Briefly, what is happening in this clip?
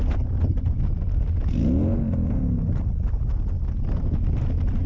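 Motorcycle riding at road speed: heavy wind buffeting on the microphone over the engine's running note.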